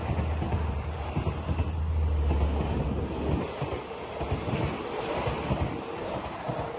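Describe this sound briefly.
Passenger railway coaches passing close at speed: wheels rumbling and clattering over the rails.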